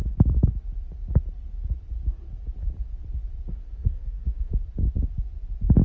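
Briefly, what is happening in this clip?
Domestic cat purring close to the microphone.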